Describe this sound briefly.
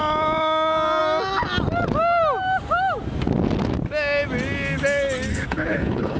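Riders on a swinging thrill ride yelling again and again in short calls that rise and fall in pitch, with some held notes. Wind rushes over the camera microphone throughout.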